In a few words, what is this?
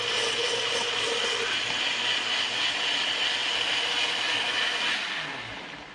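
blender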